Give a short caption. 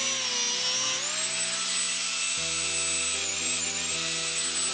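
Angle grinder with a cut-off wheel cutting through stainless-steel braided AN fuel hose: a high motor whine that sags in pitch as the wheel bites into the hose.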